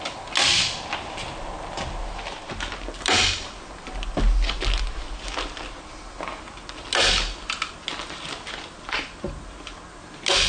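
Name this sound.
insulation batts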